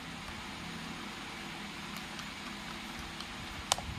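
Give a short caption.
Sharp, irregular clicks and taps of a screwdriver and small metal and plastic parts being handled while fitting the rotary handle mechanism onto a moulded case circuit breaker. There are a couple of clicks early.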